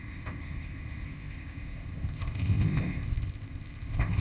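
A car engine idling, then revved twice in quick blips from about halfway through, the pitch rising and falling back each time.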